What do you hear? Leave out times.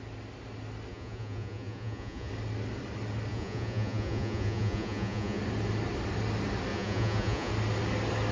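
Diesel engines of a convoy of Plasser track maintenance machines running as they travel along the rails, with a steady low engine hum. The sound grows steadily louder as they approach.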